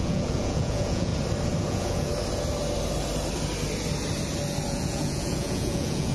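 Freight train passing close by, an Indian Railways diesel locomotive and a string of covered wagons, with a steady rumble of wheels on the rails.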